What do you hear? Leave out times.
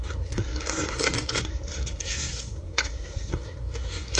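A small high-carbon-steel 4PATRIOTS Ready Shovel on a stick handle digging into leaf-covered soil.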